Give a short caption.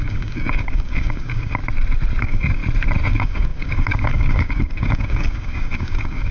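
Mountain bike riding down a rough gravel and rock trail, heard from a camera on the rider or bike. Wind buffets the microphone in a steady low rumble, and the tyres crunch over loose stones while the chain and frame give sharp rattling clicks over the bumps.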